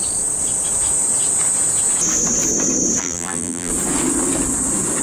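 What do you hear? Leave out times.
A steady, high-pitched chorus of insects.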